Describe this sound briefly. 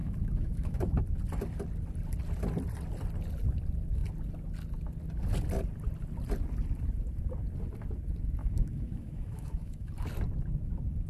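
Outrigger fishing boat's motor running steadily at sea, with wind on the microphone and scattered sharp clicks and knocks as a handline is hauled in hand over hand.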